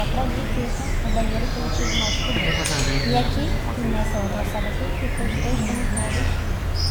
Soundscapes > Nature
AMBBird-ZH6 Paricatuba, nature, park, historic, birds singing, bem te vi, relics, tourist guide, walla, reverb, portuguese FILI URPRU
Ambiência. Pássaros, natureza, parque, histórico, canto, bem-te-vi, guia turístico, vozerio, reverberação, português brasileiro. Gravado em Paricatuba, Amazonas, Amazônia, Brasil. Gravação parte da Sonoteca Uirapuru. Em stereo, gravado com Zoom H6. // Sonoteca Uirapuru Ao utilizar o arquivo, fazer referência à Sonoteca Uirapuru Autora: Beatriz Filizola Ano: 2025 Apoio: UFF, CNPq. -- Ambience. Birds, nature, park, historic, birds singing, bem te vi, relics, tourist guide, walla, reverb, portuguese recorded at the Ruins of Paricatuba, Amazonas. Recorded at Paricatuba Amazonas, Amazônia, Brazil. This recording is part of Sonoteca Uirapuru. Stereo, recorded with the Zoom H6. // Sonoteca Uirapuru When using this file, make sure to reference Sonoteca Uirapuru Author: Beatriz Filizola Year: 2025 This project is supported by UFF and CNPq.
amazon, amazonas, ambience, bem-te-vi, birds, birdsong, brasil, brazil, field-recording, guide, nature, portuguese, soundscape, sound-studies, touristic, trees, walla